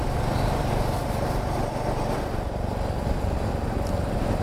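Royal Enfield Meteor 350's single-cylinder engine running steadily under way, with wind noise on the microphone.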